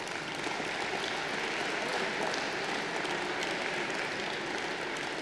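Crowd applauding, the clapping swelling up just after the start and then holding steady.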